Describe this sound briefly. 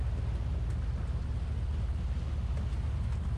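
Diesel inboard engines of a 61-foot custom Carolina sportfishing boat running steadily while trolling, a constant low drone under the rush of the boat's wake and wind.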